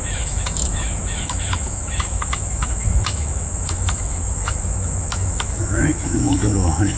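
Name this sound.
torque wrench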